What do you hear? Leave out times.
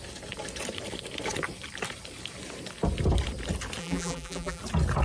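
Pigs grunting and snuffling at feeding time, with low thumps.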